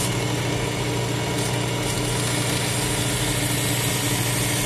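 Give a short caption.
Work Sharp Ken Onion Edition sharpener with its blade grinding attachment running with a steady motor hum, while a Damascus steel straight razor is honed on its abrasive belt. The blade's contact with the belt adds a high grinding hiss in two long passes.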